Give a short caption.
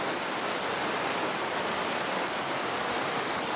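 Heavy rain pouring down, a steady, even hiss of a downpour with no let-up.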